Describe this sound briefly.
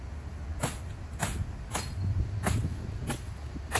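Machete chopping into palm fronds and brush.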